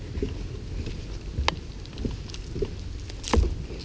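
Footsteps and light knocks on the decking of a floating dock, a few sharp taps standing out over a low, steady rumble.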